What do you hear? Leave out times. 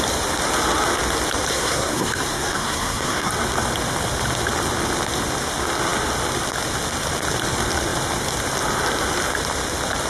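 Light rain pattering on leaves and the ground, with scattered sharp drop ticks.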